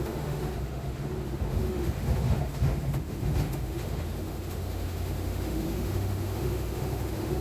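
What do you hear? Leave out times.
GAZ-66 truck's V8 petrol engine pulling away.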